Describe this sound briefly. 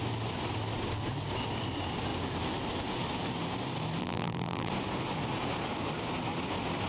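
Steady wash of surf breaking on the beach, with a motorboat engine running underneath for much of the time, its pitch rising a little before it fades.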